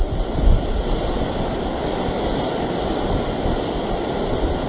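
Surf breaking and washing over low coastal rocks, a steady rushing wash, with wind buffeting the microphone in low thumps during the first second.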